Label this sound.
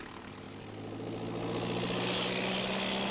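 aircraft engine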